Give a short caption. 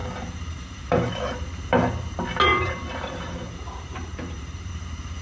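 Wooden spoon stirring melting ghee in a metal cooking pot, knocking against the pot a few times so the metal rings briefly.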